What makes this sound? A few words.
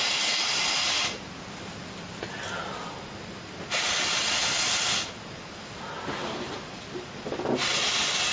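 blowing through straw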